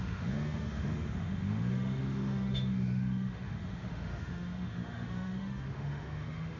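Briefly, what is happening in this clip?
Scooter and motorbike traffic passing close on a busy street, over a background of people's voices.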